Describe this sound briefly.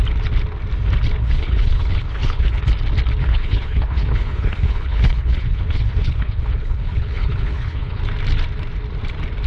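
Steady wind rumble on the microphone of a camera moving along a trail, with a light, continuous crackle over it.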